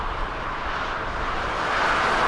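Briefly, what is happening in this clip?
Heavy truck engine running as a prime mover pulls two tipper trailers slowly through an intersection, over steady road traffic.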